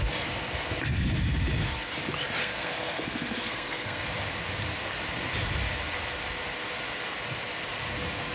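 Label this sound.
background noise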